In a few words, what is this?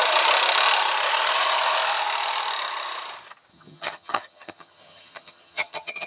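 reel mower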